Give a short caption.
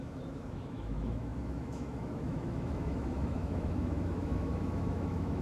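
Diesel railcar's engine and running gear as the train pulls away from a station.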